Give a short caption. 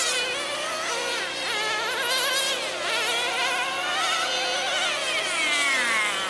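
Several 1/10-scale nitro RC sedans racing, their small two-stroke glow engines making high, overlapping whines that rise and fall in pitch as they speed up and slow for the corners.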